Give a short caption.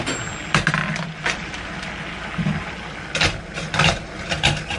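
Kitchen handling sounds: scattered short clinks and taps of cookware, bowls, lids and utensils over a steady low hum.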